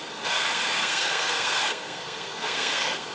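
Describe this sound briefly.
A small steel blade rubbed back and forth on abrasive paper, a dry scratchy sanding sound in broken stretches.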